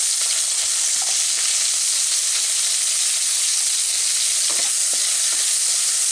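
Sliced bitter gourd sizzling steadily as it fries in hot mustard oil in a kadai. A few light knocks about five seconds in, as it is stirred with a wooden spatula.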